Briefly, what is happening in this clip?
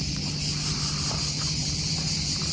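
A steady, high-pitched chorus of summer insects chirring in garden vegetation.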